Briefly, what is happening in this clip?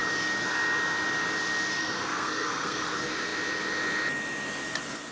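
Vacuum cleaner running steadily with a thin high whine, its hose sucking lint and dust off a tumble dryer's HEPA filter.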